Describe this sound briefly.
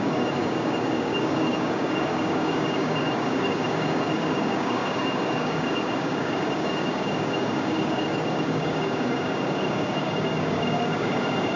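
KTM electric commuter train pulling out along the platform: its electric traction drive whines with steady high tones over the rumble of wheels on rail.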